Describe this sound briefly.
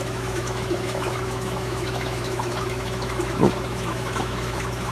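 Reef aquarium water trickling and flowing over the steady low hum of the tank's pump, with scattered faint clicks and scrapes as a razor knife works into a piece of live rock to cut out an Aiptasia anemone.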